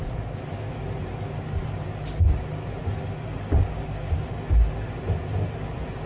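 Bare footsteps on a raised wooden platform floor partly laid with vinyl deco tile, a handful of dull thuds with the loudest about two seconds in, over a steady low hum.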